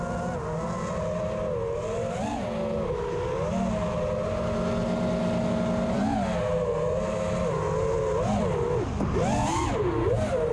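FPV racing quadcopter's brushless motors whining, the pitch swooping up and down with each throttle change, with quicker, sharper swoops in the last few seconds.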